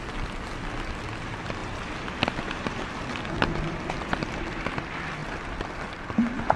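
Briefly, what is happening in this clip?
Steady rain falling on a wet street.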